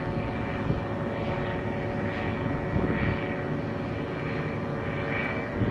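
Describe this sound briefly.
Paramotor engine and propeller droning steadily overhead as the powered paraglider flies.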